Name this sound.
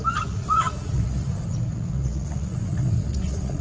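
monkey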